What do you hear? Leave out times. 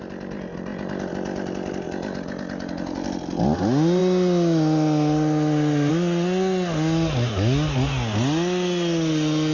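Stihl two-stroke chainsaw cutting into the trunk of a standing tree.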